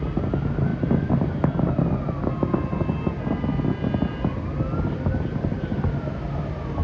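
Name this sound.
siren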